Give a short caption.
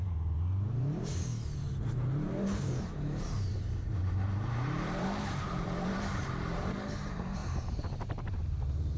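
Car engine revving hard and falling back again and again while drifting on ice, the pitch climbing and dropping with throttle and gear changes, with short sharp sounds between the revs.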